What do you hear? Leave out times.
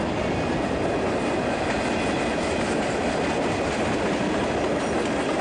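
Union Pacific manifest freight train's cars rolling past close by: a loud, steady, unbroken rumble of steel wheels on the rails.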